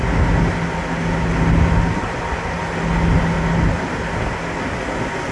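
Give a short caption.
Wind buffeting the microphone over the low drone of a ferry's engines during docking, rising and falling in gusts.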